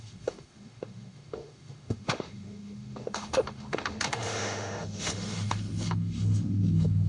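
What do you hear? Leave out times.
Small plastic toys clicking and knocking as they are handled.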